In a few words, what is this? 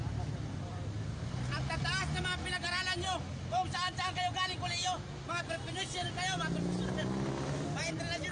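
vehicle engine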